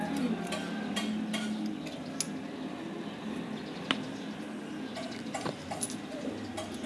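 Small clicks and light taps of spinning-reel parts being handled as the drag washers are taken out of the spool of a Fugu Eiji reel, with two sharper clicks about two and a half and four seconds in. A faint steady hum runs underneath.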